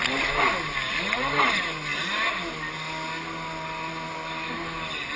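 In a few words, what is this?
jet ski engine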